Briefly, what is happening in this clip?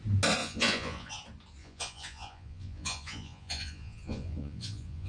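Metal spoons and chopsticks clinking and scraping against ceramic bowls while eating porridge: irregular sharp clinks, a few of them ringing briefly.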